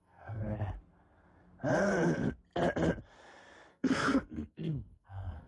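A person's voice making loud wordless cries over a video call: about six short, pitched outbursts in five seconds, the longest and loudest about two seconds in.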